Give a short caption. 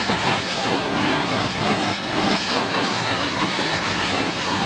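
Automatic screen-printing machine for plastic buckets running: a steady mechanical clatter of many irregular small clicks and knocks.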